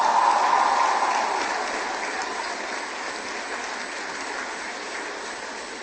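Large audience in a hall applauding, a steady even sound of many hands clapping.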